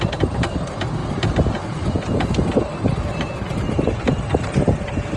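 Golf cart riding along a course path: irregular knocks and rattles over a steady low wind rumble on the microphone.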